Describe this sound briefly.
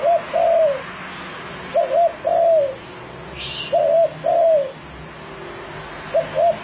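Spotted dove (tekukur) cooing.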